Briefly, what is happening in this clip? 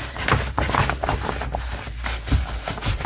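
Wallpaper rustling and crinkling as a roll is unrolled and pressed flat against a wall by hand, with many small scrapes and crackles.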